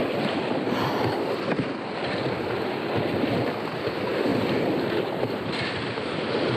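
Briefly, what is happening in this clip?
Whitewater rushing and churning around a kayak running a rapid, with paddle blades splashing and wind buffeting the microphone.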